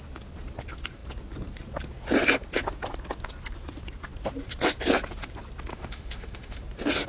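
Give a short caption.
Close-miked eating: biting and chewing fried pieces of food.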